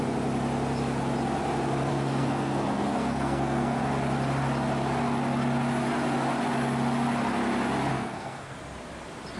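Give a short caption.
Large diesel engine of a loaded cargo barge running steadily at close range as the boat passes, over the wash of churning water.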